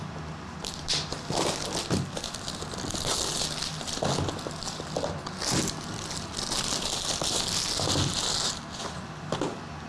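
Plastic shrink-wrap being torn and crinkled off sealed trading card boxes, in two longer stretches of rustling, with scattered taps and clicks of cardboard in between.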